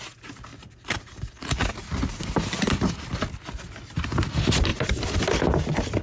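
A thick paper poster being handled and unfolded, with scattered rustles, taps and crinkles of paper that get busier in the second half.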